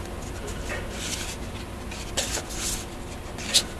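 A few faint, soft swishes of Magic: The Gathering trading cards being slid and flipped by hand.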